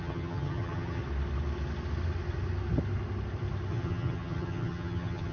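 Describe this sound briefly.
Diesel engines of small crawler bulldozers running steadily as they push soil.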